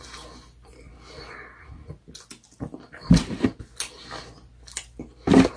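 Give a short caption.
A person chewing and biting into a fast-food burger and fries, heard as irregular close-up chewing and crunching.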